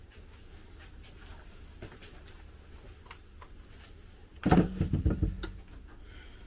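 A short burst of knocks and rattling about four and a half seconds in, over a low steady hum.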